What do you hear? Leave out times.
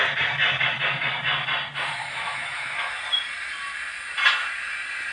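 Steam sound from a Zimo MX648 sound decoder through a Sugarcube speaker in a Bachmann L&Y tank engine model.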